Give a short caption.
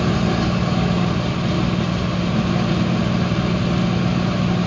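An engine idling: a steady low hum that holds even throughout.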